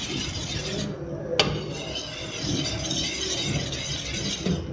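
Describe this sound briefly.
Metal whisk beating curd in a stainless steel bowl: a faint scraping swish.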